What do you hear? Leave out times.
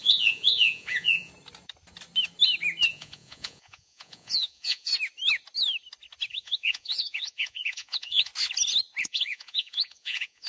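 Two cucak ijo mini leafbirds calling back and forth in rapid chirps and whistled notes, like a fight: a mixed recording made as a trapping lure call.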